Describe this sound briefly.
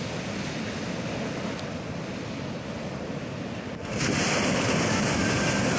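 Heavy shorebreak surf: waves breaking and whitewater washing in as a continuous rushing noise.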